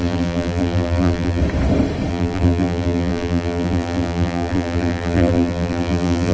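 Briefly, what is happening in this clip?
Diesel railcar under way, heard from the driver's cab: a steady engine drone over the low rumble of wheels on rails.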